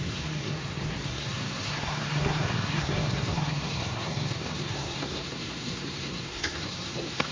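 Steady low mechanical drone, like a motor running, with two brief sharp clinks near the end.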